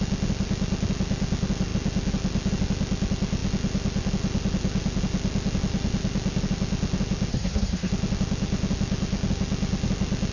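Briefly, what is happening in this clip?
Steady rough low buzz with hiss and a thin, constant high whine: the playback noise of a blank, unrecorded stretch of videotape.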